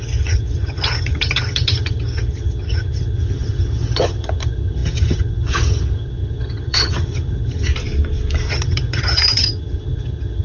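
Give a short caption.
Metal handle sections and tool heads of a Suprock folding survival shovel clicking, clinking and rubbing against each other and the nylon carry bag as they are handled and fitted together, in irregular small taps with a few louder clacks.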